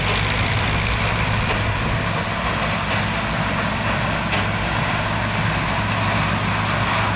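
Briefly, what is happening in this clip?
Valtra tractor pulling a New Holland BB9060 big square baler, engine and baler running steadily.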